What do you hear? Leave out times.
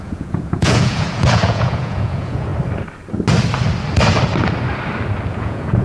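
Fireworks going off: a series of loud, sharp bangs, each trailing off in an echoing tail.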